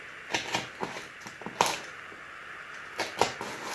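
Craft knife blade cutting into corrugated cardboard on a cutting mat: a handful of short scratchy clicks and scrapes, the sharpest a little under two seconds in.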